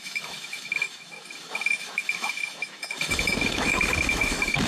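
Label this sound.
shotgun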